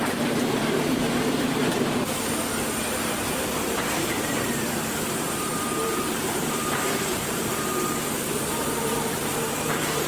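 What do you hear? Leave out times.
Williames ST1500 rotary drum seeder line running: conveyor and drums clattering steadily over a constant motor hum.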